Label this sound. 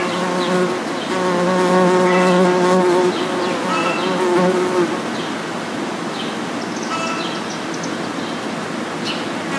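flying insect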